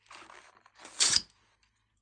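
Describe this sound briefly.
Hands handling small plastic toys and containers: crinkling, tearing and clicking.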